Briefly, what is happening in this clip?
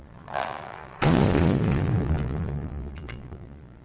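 Towed artillery guns firing a 21-gun salute.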